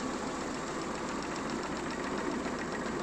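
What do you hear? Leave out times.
Hazelnut kernel chopping machine and its grading sieve running.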